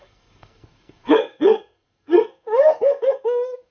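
A young man laughing hard in short, high-pitched bursts. The laughing starts about a second in and quickens into a rapid string of laughs near the end.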